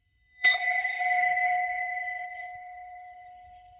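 Metal singing bowl struck once with a wooden mallet about half a second in, ringing with one steady low tone and a few higher overtones that slowly fade.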